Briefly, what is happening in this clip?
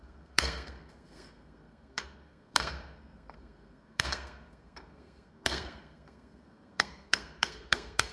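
Blacksmith's hammer striking red-hot steel on an anvil.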